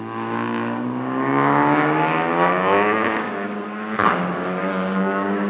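Race car engine getting louder and rising in pitch as it accelerates toward the microphone, with a sharp crack about four seconds in.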